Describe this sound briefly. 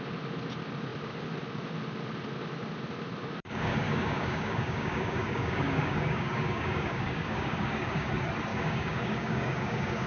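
Steady machine noise of a commercial kitchen's ventilation.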